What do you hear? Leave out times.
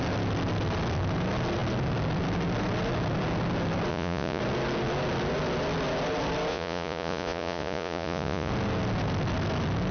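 Dirt-track modified race car's V8 engine heard from on board, revving up and down repeatedly as it laps, very loud and pinned at full scale, with a dense rush of wind and track noise.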